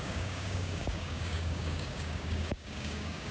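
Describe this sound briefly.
Traffic on rain-soaked streets: tyres hissing over wet pavement, with a steady low engine hum from passing vehicles.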